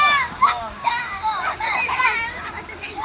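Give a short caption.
A group of young children chattering and calling out at play, their high voices overlapping at moderate level.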